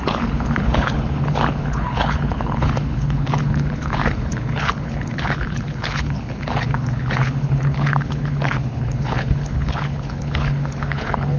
Soundscapes > Nature
walk in park
Walking in a park with a gravel trail near water
field-recording, foot, footstep, footsteps, gravel, nature, park, step, steps, walk, walking, water